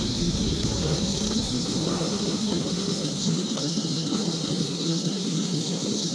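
Steady outdoor background noise: a low rushing with a constant high hiss above it, and a few faint ticks.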